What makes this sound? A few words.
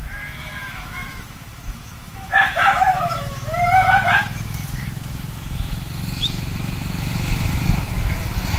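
farm animals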